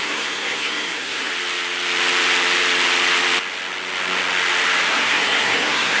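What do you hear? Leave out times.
Diesel-fuelled twin Viper valveless pulsejet running at full power on a thrust stand: a loud, steady drone with a low hum.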